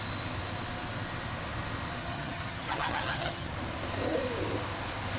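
Young feral pigeons: a brief rustling flutter of wings about three seconds in, then a short, soft, low call a second later.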